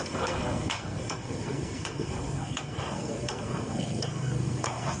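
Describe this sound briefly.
Two flat metal spatulas clanking and scraping on a large flat steel griddle as minced food is chopped and turned in hot oil, with a steady sizzle underneath.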